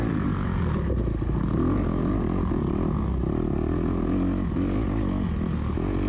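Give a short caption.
Dirt bike engine revving up and down as it is ridden along a woodland trail, the pitch rising and falling with the throttle.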